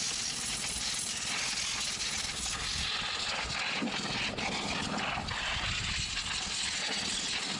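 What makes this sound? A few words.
air blow gun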